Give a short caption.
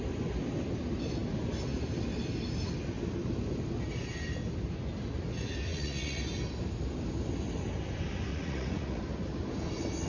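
Freight train of hopper cars rolling through a grade crossing: a steady rumble of wheels on rail, with high screeches from the wheels coming and going.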